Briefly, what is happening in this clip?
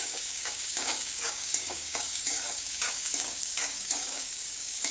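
Sliced onions and green chillies sizzling as they sauté in hot oil in a non-stick kadai, with a spatula scraping and tapping against the pan again and again as they are stirred.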